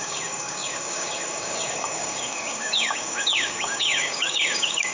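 Small wild birds calling: many short whistled notes, each sliding downward, several a second and overlapping, over a steady high-pitched whine and faint hiss. A single sharp click about five seconds in.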